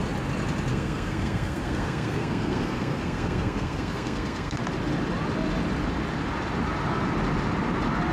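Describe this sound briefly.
Steady city street traffic noise: the low rumble of passing and idling vehicles.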